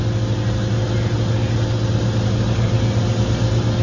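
Steady low hum of an idling motor vehicle engine, unchanging throughout.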